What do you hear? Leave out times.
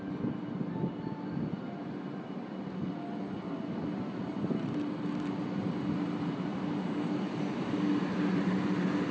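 500 Series Shinkansen pulling out of the station and accelerating.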